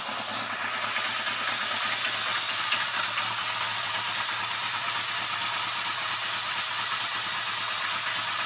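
Yamaha XS1100's air-cooled inline-four engine idling steadily just after starting, running without the choke, with a steady hiss over the engine note.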